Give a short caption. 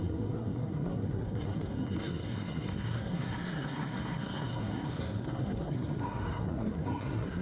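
GMC 6500 grain truck's engine running steadily.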